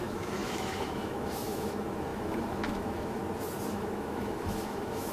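Steady road and tyre noise heard inside the cabin of a 2017 Tesla Model S, an electric car with no engine sound, driving slowly at about 35–40 km/h. A single faint click comes about halfway through.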